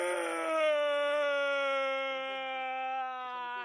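A man's voice holding one long, loud open-mouthed yell, its pitch sinking slowly and gently as it goes on.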